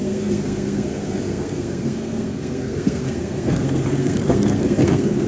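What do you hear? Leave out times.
Car engine heard from inside the cabin.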